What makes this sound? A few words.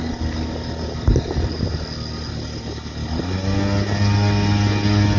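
model airplane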